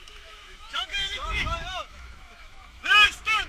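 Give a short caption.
Rafters' voices calling and shouting in short bursts, over river water and a low, uneven rumble on the microphone.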